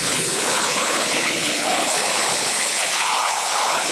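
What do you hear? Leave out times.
High-pressure water jet from a car-wash pressure washer wand spraying a car's bodywork and glass: a loud, steady hiss.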